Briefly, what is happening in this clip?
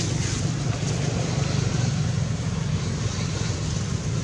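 A steady low hum under an even hiss, holding level throughout with no animal calls.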